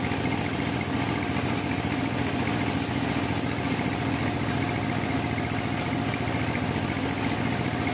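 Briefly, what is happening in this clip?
Large log band saw mill running steadily.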